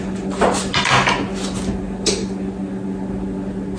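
Aluminium baking sheet knocking and clattering against the counter as it is picked up, a quick cluster of sharp metallic knocks about a second in and one softer knock a little after two seconds.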